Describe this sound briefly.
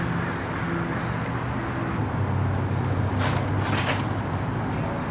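Birds calling outdoors.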